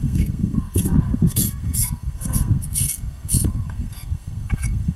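A knife scraping and cutting a whole fish on a plastic cutting board, in short, irregular rasping strokes over a low rumble.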